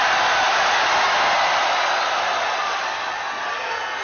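Rally audience applauding, a steady clatter of many hands that slowly dies down toward the end.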